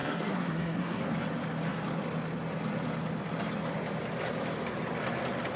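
Kubota M8200 tractor's diesel engine running steadily, turning the PTO shaft that drives the logging winch.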